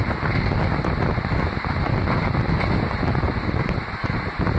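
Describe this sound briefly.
Steady rush of wind on the microphone and running noise of an express passenger train at speed, heard from its open doorway.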